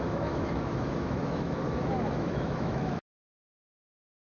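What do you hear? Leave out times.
Steady low machine hum with indistinct voices talking over it.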